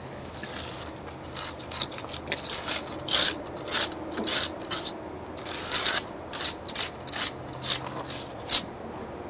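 Wire brush scraping inside an exterior panel joint in quick repeated strokes, roughly two a second, cleaning leftover paint and dirt out of the joint after the backer rod has been pulled.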